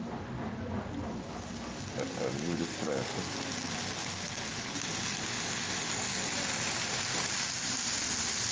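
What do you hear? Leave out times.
Pork slices sizzling on a Thai mookata dome grill over charcoal.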